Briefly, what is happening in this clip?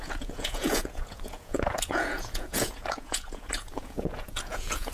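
Close-miked chewing and biting of braised pork belly and rice, a run of irregular sharp clicks and smacks from the mouth.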